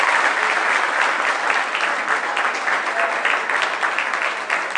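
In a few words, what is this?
applause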